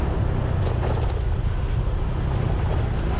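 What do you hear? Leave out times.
Motorbike riding along a road in traffic: steady engine and road noise with a constant low wind rumble over the microphone.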